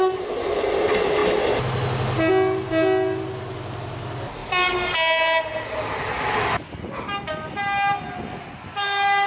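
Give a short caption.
A run of British train two-tone horns, one train after another: short blasts, often a pair of notes at two different pitches, each clip cut off abruptly, with the rushing noise of passing trains between the horn blasts.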